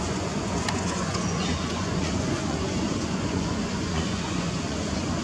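Steady outdoor background noise, heaviest in the low range, with one sharp click about half a second in.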